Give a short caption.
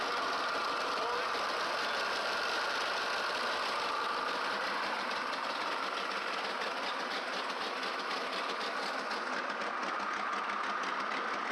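Carbureted V8 engine running steadily, its carburetor open with no air cleaner fitted.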